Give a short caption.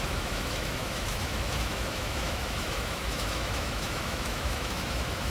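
Torrential rain falling steadily on a street, a dense even hiss with scattered drop splashes.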